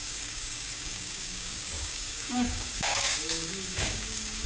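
Chicken pieces and sliced vegetables sizzling in a frying pan on a gas stove while being stirred, with a louder spatula scrape against the pan about three seconds in.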